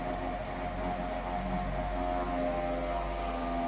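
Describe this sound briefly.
Construction machinery engine running steadily with an even hum.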